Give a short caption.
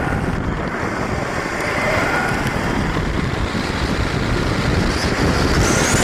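Onboard sound of a HobbyKing Trooper 1/10 electric 4x4 short-course truck racing on asphalt.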